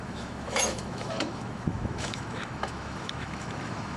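Footsteps and light scuffs and clicks on a concrete lot, with one dull thump about two seconds in, over a steady low hum.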